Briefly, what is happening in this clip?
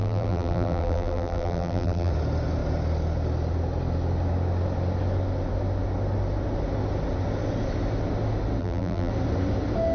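Electric tram standing with a steady low hum.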